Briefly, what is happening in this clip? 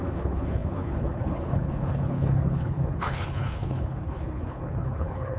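Steady low hum of a large indoor building.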